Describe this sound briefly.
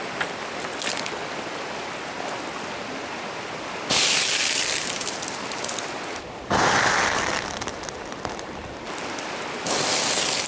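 Burning candle wax in a frying pan flaring up again and again as squirts of water hit it.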